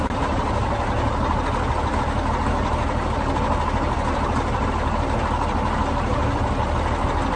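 Caterpillar 14G motor grader's diesel engine idling steadily.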